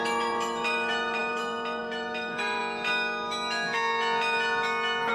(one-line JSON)
{"title": "Lieu-dit Les Pres Du Roy, Le Quesnoy, France - Le Quesnoy - Carillon", "date": "2020-06-14 10:00:00", "description": "Le Quesnoy - Carillon\nMaître carillonneur : Mr Charles Dairay", "latitude": "50.25", "longitude": "3.64", "altitude": "132", "timezone": "Europe/Paris"}